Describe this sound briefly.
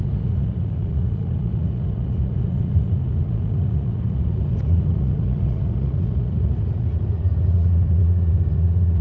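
Bus driving along a road, heard from inside the cabin: a steady low rumble of engine and tyres.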